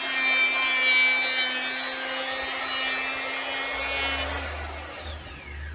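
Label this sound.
hand planer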